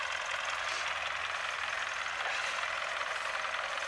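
MTZ-80 tractor's four-cylinder diesel engine running steadily with an even low hum.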